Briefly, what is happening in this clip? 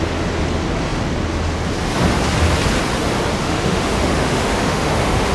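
Typhoon wind and storm-surge floodwater rushing past, with spray: a loud, steady rush of noise.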